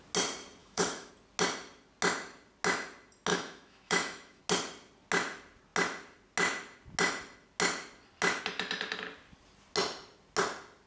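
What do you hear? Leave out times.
Hand hammer striking red-hot steel rebar on an anvil, shaping the bar's end.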